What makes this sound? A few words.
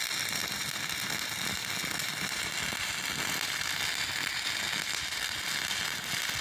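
welding arc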